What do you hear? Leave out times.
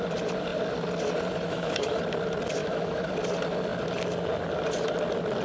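Steady rolling and rushing noise of a bicycle riding on an asphalt road, with frequent sharp clicks and rattles scattered throughout.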